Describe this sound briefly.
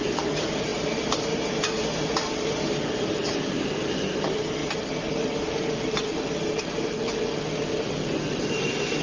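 High-pressure gas wok burner running steadily under a wok of boiling water, with occasional light clinks of the metal ladle against the wok.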